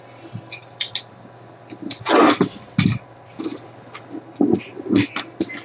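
Plastic shrink wrap being torn and peeled off a sealed box of trading cards: scattered crinkles and short rips, the loudest about two seconds in and a quick run of them near the end. A faint steady low hum runs underneath.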